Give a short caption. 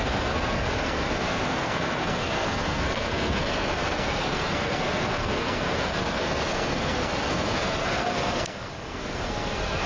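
Muddy floodwater rushing down a city street as a fast torrent, a steady loud rushing noise.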